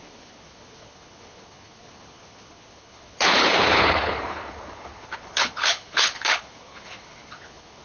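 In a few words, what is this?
rifle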